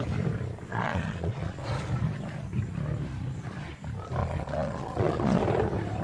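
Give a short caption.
Lions calling over a buffalo kill.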